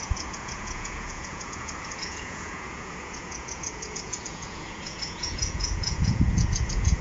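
Wind gusting across the microphone as an irregular low rumble for the last two seconds or so, over a steady run of faint, quick, high-pitched chirping.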